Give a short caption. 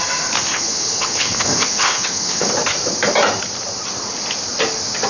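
A chorus of cicadas droning steadily in a high-pitched, sizzling hiss.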